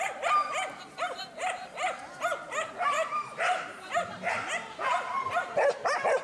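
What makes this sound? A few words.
dog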